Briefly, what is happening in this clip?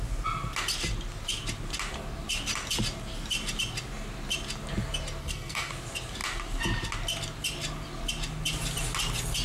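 Rapid, irregular clicking and clattering of small hard objects, over a low steady hum.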